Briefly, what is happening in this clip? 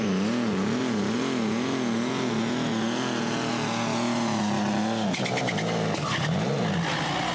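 Diesel engine of a John Deere super stock pulling tractor at full throttle under the load of the sled. A whine rises as the turbo spools up.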